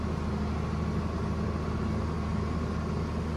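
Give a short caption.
Diesel machinery engines heard from inside their cabs, in three cuts.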